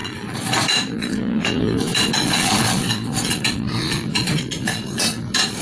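Metal spoons and forks clinking and scraping against plates during a meal, in short irregular clinks, over a faint steady low hum.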